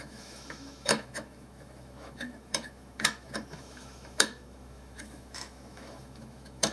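Mossberg Maverick 88 shotgun parts handled during reassembly: the two side rods worked into the holes on the forend, giving a handful of scattered sharp clicks and taps of metal and plastic.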